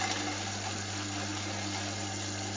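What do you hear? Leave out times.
Kitchen mixer tap running at full flow into a ceramic sink, splashing into and filling the dirty-water tank of a Bissell CrossWave as it is rinsed out. The water sound swells now and then as the tank fills and is swirled, over a steady low hum.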